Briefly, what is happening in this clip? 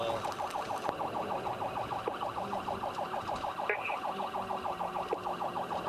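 Police car siren sounding in a fast, evenly pulsing pattern, heard from inside the pursuing patrol car.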